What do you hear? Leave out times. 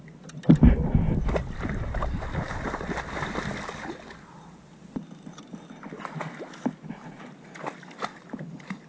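Water and handling sounds on a fishing kayak during a fight with a longtail tuna: many scattered clicks and knocks from the rod, reel and hull over lapping water.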